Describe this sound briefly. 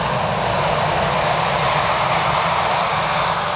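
Airliner engines running close by.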